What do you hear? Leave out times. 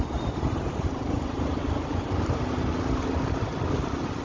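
Motorbike riding along a road: wind buffeting the microphone over a steady engine drone.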